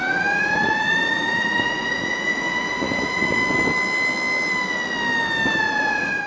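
A single long, high whistle tone that rises in pitch as it starts, holds steady, then sags slightly in pitch near the end before cutting off suddenly, over steady background noise.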